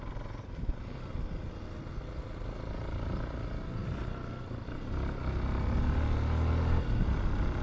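Motorcycle engine running while riding, a steady low rumble that grows louder over the second half.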